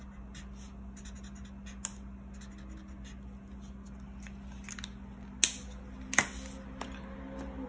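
Felt-tip marker scratching on paper in many short, quick strokes. Near the end come two sharp plastic clicks as the markers are handled and set down.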